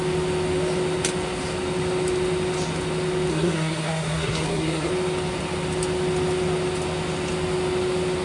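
Steady cabin noise of an Airbus airliner taxiing, heard from a window seat over the wing: the jet engines running at low taxi thrust together with the cabin air system, an even hum with one constant mid-pitched tone.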